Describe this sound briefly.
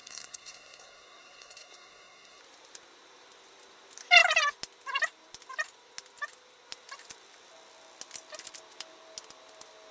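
Torque wrench ratcheting as the water pump bolts are tightened in stages toward 10 newton meters: runs of quick metallic clicks.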